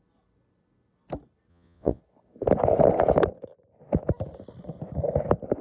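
Handling noise from the phone that is recording: a few sharp knocks, then about a second of loud scraping and rubbing past the halfway point, followed by more tapping and rubbing as the phone is picked up and tilted.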